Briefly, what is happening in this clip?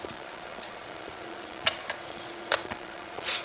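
Soft footsteps and small clicks and rustles of a person moving through a room.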